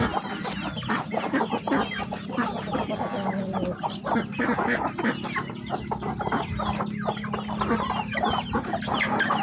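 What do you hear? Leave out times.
A flock of domestic chickens clucking and calling continually while pecking at food.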